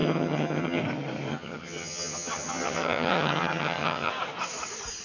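Two men imitating dogs with their voices: a low growl-like sound, then two long, breathy hissing sounds about a second each, with a short falling voiced sound between them.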